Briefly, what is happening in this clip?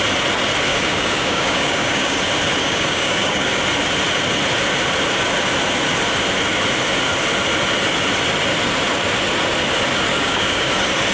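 Steady rush of airflow around a glider in flight, heard from the cockpit.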